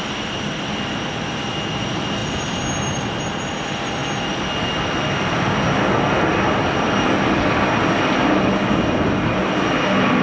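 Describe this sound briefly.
Jet noise from airliners climbing out after takeoff: a Boeing 777-200ER's engines fading with faint whining tones as it climbs away.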